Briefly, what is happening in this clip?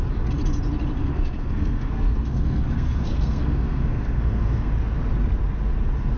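Car driving along a road, heard from inside the cabin: a steady low rumble of tyres and engine.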